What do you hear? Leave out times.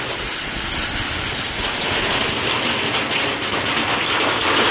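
Hailstorm with heavy rain driven by strong wind: a dense, steady rush of falling hail and rain.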